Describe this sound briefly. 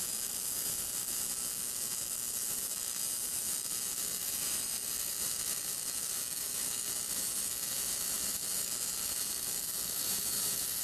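Steady electrical hum with a high hiss over it, unbroken and even in level.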